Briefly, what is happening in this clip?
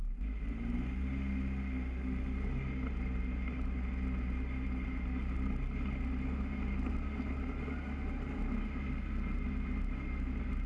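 Polaris ATV engine running while the quad drives across rough grass, with a steady low rumble.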